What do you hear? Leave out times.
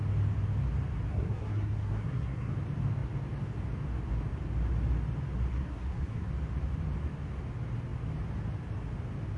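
Steady low background rumble with no speech, heavy in the bass and wavering slightly in level.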